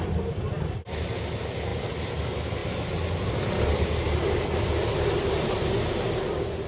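Boat engines running under way, with water rushing from the wakes. The sound drops out briefly about half a second in, and is louder in the second half.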